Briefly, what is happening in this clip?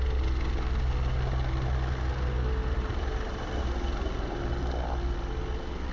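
Bell 430 twin-turbine helicopter hovering low, its four-blade main rotor thudding over the steady whine and rush of the turbines, growing gradually a little quieter.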